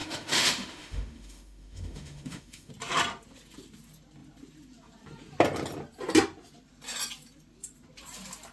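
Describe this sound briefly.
Metal pots, pans and dishes clanking and scraping on a concrete floor as they are gathered and stacked.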